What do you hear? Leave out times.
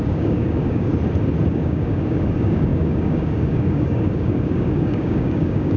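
Cabin noise of an Airbus A320 on approach, heard from a window seat beside the wing: a steady rush of airflow over a low rumble and the hum of its CFM56 engines.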